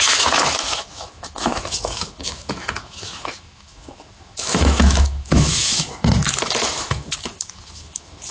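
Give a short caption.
Paper rustling and flapping as the thick glossy pages of a photobook are turned and handled.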